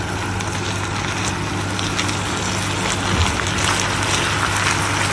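Diced chicken sizzling in a non-stick frying pan while a silicone spatula stirs it, over a steady low hum. The sizzle grows louder and more crackly toward the end.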